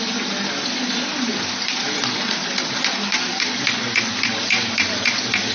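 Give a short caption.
Garden pond fountain splashing steadily into the water.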